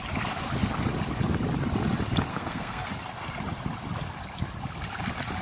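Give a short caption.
Small waves washing and swirling among sandstone rocks at the water's edge, with wind buffeting the microphone in uneven gusts.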